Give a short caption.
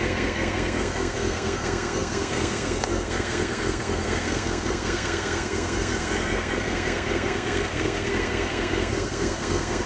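Suzuki GSX-R 1000 sportbike's inline-four engine idling steadily.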